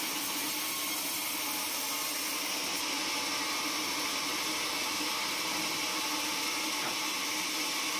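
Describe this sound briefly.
Band sawmill running with its blade cutting lengthwise through a teak log. The result is a loud, steady machine noise with a strong hissing top.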